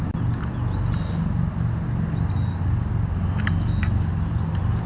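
Outdoor ambience: a steady low rumble with faint bird chirps every second or so, and a couple of small sharp clicks a little past halfway.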